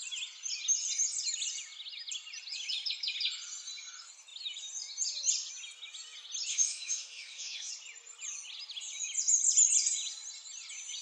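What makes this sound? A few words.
birds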